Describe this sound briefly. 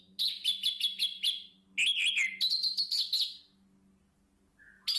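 Orange-headed thrush singing.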